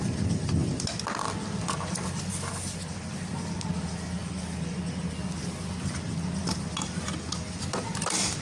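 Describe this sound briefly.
Scattered sharp plastic clicks and knocks as the clear hinged cover over a home battery's breaker panel is handled.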